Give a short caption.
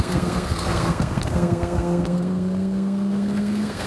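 Triumph GTR5's engine under hard use on an autocross run, revving up and dropping back again and again as the car accelerates between cones and lifts off for the turns.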